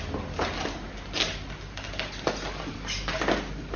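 Plastic cling film being pulled off its roll and wrapped around a pillow, with irregular crinkling and rustling.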